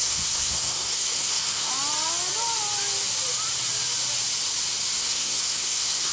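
Miniature live-steam locomotive venting steam in a loud, steady hiss that starts abruptly and holds at an even level without any chuffing.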